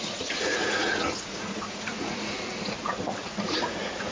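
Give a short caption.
Water in an ice-fishing spearing hole sloshing and trickling, with scattered light drips and small knocks.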